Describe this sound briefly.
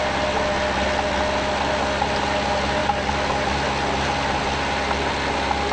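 Diesel engine of heavy earthmoving machinery running steadily.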